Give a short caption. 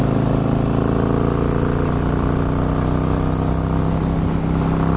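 Harley-Davidson Fat Boy S V-twin engine pulling steadily under throttle while riding.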